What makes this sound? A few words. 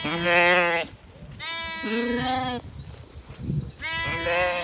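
sheep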